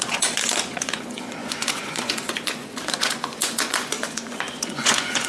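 Plastic measuring spoon scooping dry jerk seasoning from a plastic packet: a run of irregular sharp clicks and taps, with the packet rustling.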